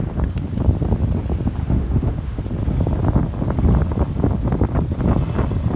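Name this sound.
wind noise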